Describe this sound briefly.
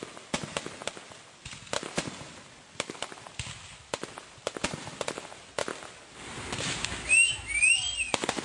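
Fireworks display.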